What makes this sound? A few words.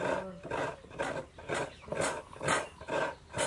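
coconut grater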